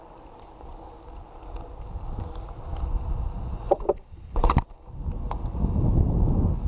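Wind rumbling over an action camera's microphone as a BMX bike rolls along a wet road, louder in the second half, with a brief sharp clatter a little past the middle.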